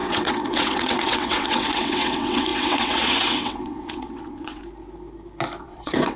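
Pot of water at a rolling boil, bubbling and crackling for about four seconds as potato gnocchi go in. Then a few sharp clinks, the loudest just after six seconds, from a wire spider strainer knocking against the stainless-steel pot.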